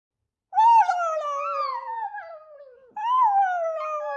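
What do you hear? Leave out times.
Chihuahua howling.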